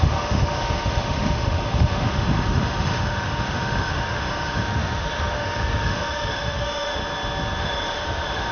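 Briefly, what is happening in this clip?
Large-scale electric RC Bell 430 model helicopter hovering: a steady whine of several pitches from its electric drive over the rotor's whoosh.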